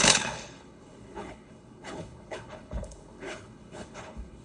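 A brief loud rush of noise just after the start, then scattered light knocks and taps as a kitchen knife and an eggplant are handled on a plate.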